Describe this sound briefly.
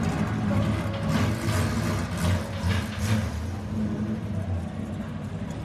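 V8 race cars running at low revs while rolling slowly along pit lane.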